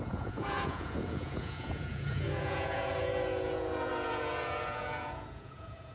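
Horn of a Florida East Coast GE ES44C4 diesel locomotive sounding one long chord for about three seconds as it reaches a grade crossing, its pitch sagging slightly as it passes, over the low rumble of the engine and wheels.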